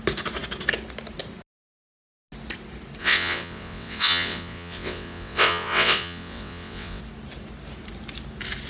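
Clear slime squeezed and pressed between the fingers, giving wet squishes and sharp clicking pops in several short bursts. About one and a half seconds in, all sound cuts out for nearly a second.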